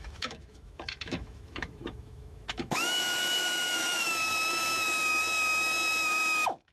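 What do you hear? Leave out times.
Cordless power tool with a deep socket spinning in bursts on the starter's top mounting bolt.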